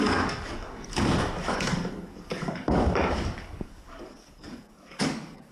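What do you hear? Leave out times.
Wooden maple stair spindles and rail being wrenched and knocked loose by hand: repeated knocks, cracks and clatters of wood, coming in clusters with short pauses between them.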